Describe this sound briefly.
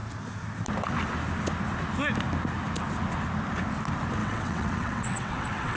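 Baseball infield practice.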